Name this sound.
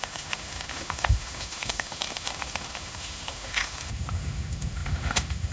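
frying food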